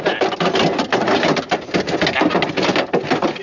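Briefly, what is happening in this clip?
Metal window regulator being worked into the inner panel of a Chevy Silverado door, knocking and rattling against the sheet metal in a busy, irregular run of clicks and clanks.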